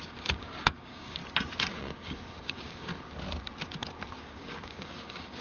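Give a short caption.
Hands pushing and pulling a pickup's molded rear-cab carpet panel back on over its plastic lips: irregular rustling and scraping with scattered sharp clicks and taps.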